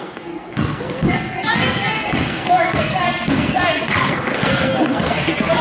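A basketball bouncing on the gym floor during play, a run of sharp knocks starting about half a second in. Players and spectators are shouting over it in a reverberant gym.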